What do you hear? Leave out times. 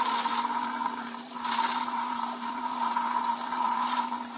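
Kitchen faucet running onto chickpeas in a plastic colander, water splashing through into a stainless steel sink as the drained canned chickpeas are rinsed.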